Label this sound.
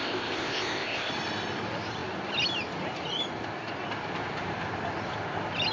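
diesel locomotive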